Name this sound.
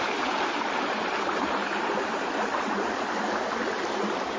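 stream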